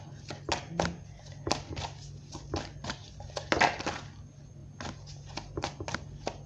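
A deck of tarot cards being shuffled in the hands: short, irregular flicks and slaps of cards against each other, a few a second, with a longer, louder rustle a little before four seconds in.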